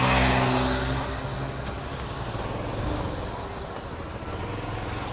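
Motor vehicle engine running steadily with road noise, swelling as a vehicle passes close about half a second in.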